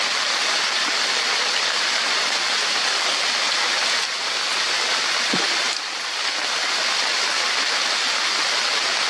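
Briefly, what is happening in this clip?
Heavy rain falling steadily on forest foliage, a dense, even hiss.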